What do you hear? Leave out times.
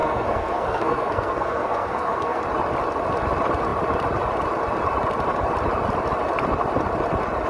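Steady riding noise from an e-bike rolling along an asphalt road: wind rushing over the microphone and tyre noise.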